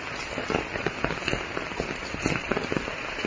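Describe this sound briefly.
Heavy rain falling with a steady hiss.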